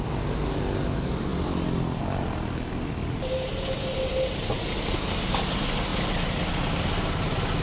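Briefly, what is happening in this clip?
Steady city road traffic noise with a constant low rumble, heard while riding a mountain bike among the traffic.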